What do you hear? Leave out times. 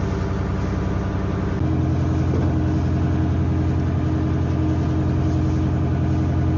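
Engine running steadily with a low, even hum.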